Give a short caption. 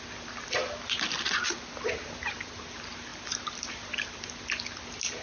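Close-miked chewing and biting of fast-food french fries, with many short, sharp mouth clicks scattered irregularly.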